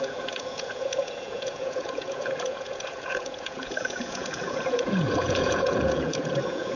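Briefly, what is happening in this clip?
A scuba diver's breathing recorded underwater.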